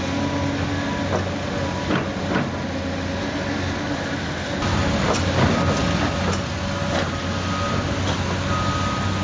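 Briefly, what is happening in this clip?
Heavy diesel engines of Cat hydraulic excavators and a dump truck running steadily, with an occasional knock.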